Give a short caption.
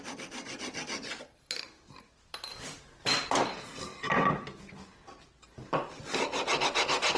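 Handsaw cutting a protruding wooden peg off flush with a hardwood board: two spells of quick, even saw strokes with a few sharp knocks between them.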